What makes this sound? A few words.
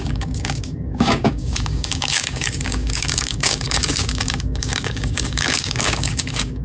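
card pack wrapper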